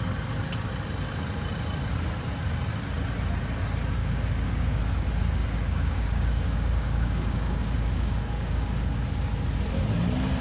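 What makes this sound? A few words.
car engine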